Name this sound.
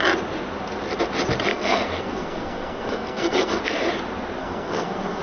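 knife chopping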